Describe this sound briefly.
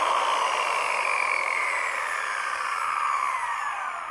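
Electric power tool winding down after being switched off.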